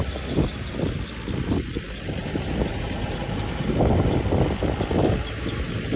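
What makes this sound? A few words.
tractor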